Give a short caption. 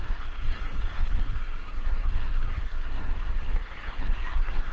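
Wind buffeting an action camera's microphone as a bicycle rides along, a steady fluctuating rumble, over a hiss of road traffic.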